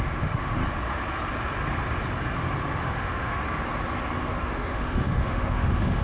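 Jet airliner in flight high overhead, its engines heard as a steady, distant low rumble.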